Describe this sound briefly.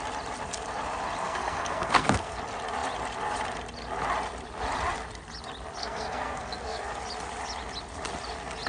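Remote-control truck's electric motor and gearbox whirring steadily as it drives through grass and shallow mud.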